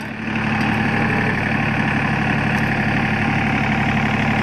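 John Deere 3025 compact tractor's three-cylinder diesel engine running steadily as the tractor drives along, its note picking up about half a second in and then holding even.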